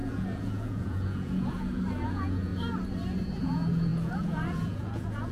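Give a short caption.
Street ambience of passersby talking as they walk by, over a low, steady hum of traffic.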